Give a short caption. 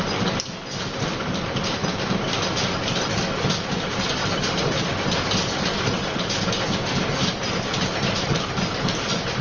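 Steam-powered, belt-driven 1884 Brown & Sharpe milling machine running off the shop's line shaft: a steady, rapid mechanical clatter.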